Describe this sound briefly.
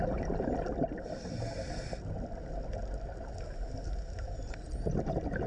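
Underwater sound through an action camera's housing: a steady muffled rumble with scuba divers' regulator bubbles gurgling.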